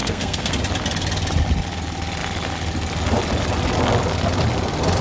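Fire truck's diesel engine idling, a steady low rumble, with a rapid light ticking over the first second and a half.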